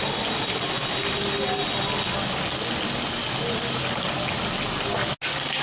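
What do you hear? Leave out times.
Sesame-coated paneer pakodas deep-frying in hot oil in a kadhai: a steady sizzle with small crackles.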